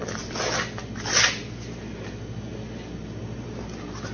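Cardboard box of cornstarch being picked and torn at by hand to get its top open: a few short scratchy rasps in the first second and a half, the loudest about a second in, then faint rustling.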